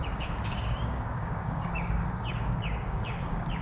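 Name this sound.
bird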